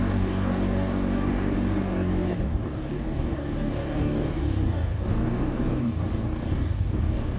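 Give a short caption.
ATV engine running under way on a dirt trail.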